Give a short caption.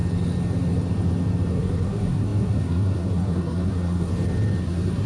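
Seaplane's propeller engine running steadily in flight, a loud, even drone with a deep hum, heard from inside the cabin.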